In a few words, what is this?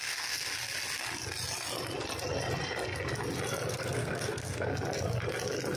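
frying batter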